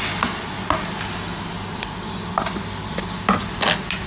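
Black plastic salad tongs clicking and tapping against a clear plastic container while avocado cubes are placed into a leafy salad: about eight scattered sharp clicks, several close together near the end, over a low steady hum.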